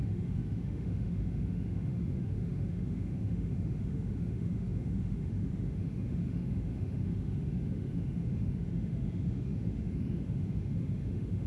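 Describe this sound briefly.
Steady low drone of a passenger jet in flight, engine and airflow noise heard inside the cabin, with a faint constant hum in it.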